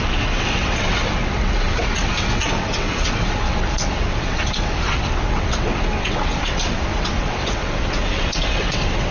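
Close-up eating sounds from a person eating watered fermented rice and a fried potato-and-pointed-gourd side by hand: soft chewing, small wet mouth clicks and squishes. Two sharper clicks stand out, one near the middle and one near the end, over a faint low hum.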